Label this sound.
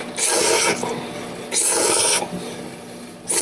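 noodle slurping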